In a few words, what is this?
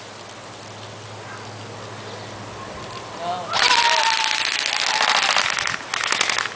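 gun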